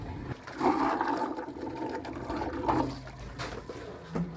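Water rushing and splashing, with two loud surges about a second and two and a half seconds in.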